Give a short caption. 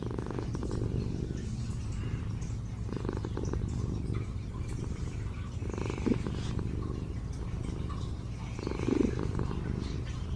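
A kitten purring steadily while being stroked.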